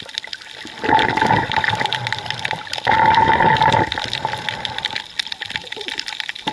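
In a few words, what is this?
water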